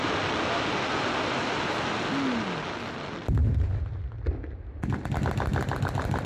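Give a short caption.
A steady rushing crackle from the tail of aerial shell bursts.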